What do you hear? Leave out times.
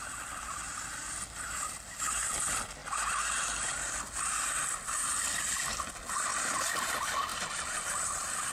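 WLtoys 12428 radio-controlled off-road truck driving over dirt: its small electric motor and gears whine, and its tyres scrape the ground. The sound keeps swelling and easing with the throttle.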